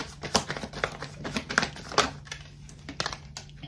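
Tarot cards being handled and shuffled: irregular light snaps and rustles of card stock as the next card is drawn.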